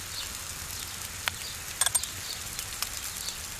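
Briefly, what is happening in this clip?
Minced meat frying in a cast iron pan over an open fire.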